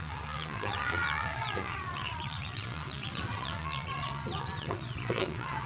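A brood of newly hatched ducklings peeping in chorus: many short, high chirps overlapping without a break.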